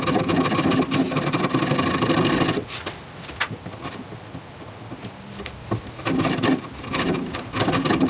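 Wood chisel paring and scraping out a notch in a softwood leg: two spells of rapid scraping strokes, with a quieter stretch between them holding a few light clicks.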